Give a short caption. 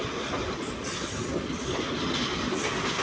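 Moving passenger train heard from an open carriage doorway: a steady loud rumble of wheels on rails, with clacks here and there as the wheels pass over rail joints.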